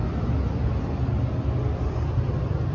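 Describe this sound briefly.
Steady low rumble and hum inside an Amtrak San Joaquin passenger rail car standing at the station.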